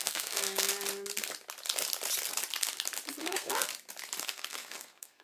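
Crinkly plastic packet of marrowbone roll dog treats crackling and rustling as it is handled and opened. A brief held hum and a couple of short rising voice sounds come in between.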